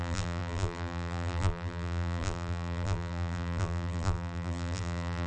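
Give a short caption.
Meat cleaver chopping duck on a thick wooden chopping block.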